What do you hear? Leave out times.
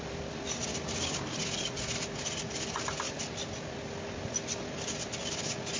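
Irregular scraping and rubbing of a thin rod or hand tool worked against a truck radiator core during cleaning, with a few sharp clicks. A steady hum runs underneath.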